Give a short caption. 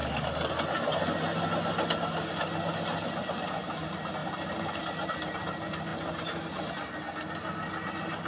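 Heavy earthmoving machinery running steadily: the diesel engine of a LiuGong B160C crawler bulldozer pushing soil, along with another machine close by.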